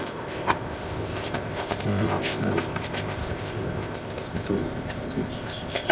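Outdoor ambience of faint bird chirps over a steady low hum, with a few sharp clicks; the loudest click comes about six seconds in.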